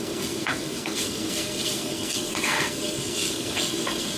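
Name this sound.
frying meat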